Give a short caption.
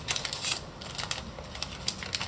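Folded paper rustling and crinkling in the hands as an origami model is pinched, creased and shaped, with many irregular sharp crackles of the paper.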